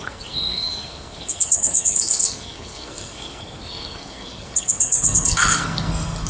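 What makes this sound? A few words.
bird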